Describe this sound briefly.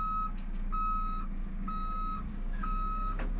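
JCB 3CX backhoe loader's diesel engine running under varying load, with its reversing alarm beeping in two runs.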